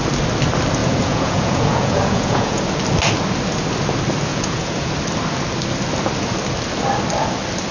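Falling snow pattering on branches and ground: a faint, even hiss scattered with small ticks, and one sharper click about three seconds in.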